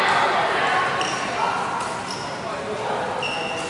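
Athletic shoes squeaking in short, high chirps on a badminton court floor, a few times, over echoing background chatter in a large hall.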